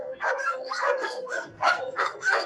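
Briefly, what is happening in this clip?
Many shelter dogs barking at once, a dense, continuous din with no pause.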